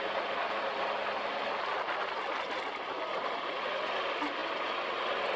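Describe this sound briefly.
Dune buggy engine running steadily as it drives across sand dunes, under a constant rush of wind noise on the mounted camera's microphone.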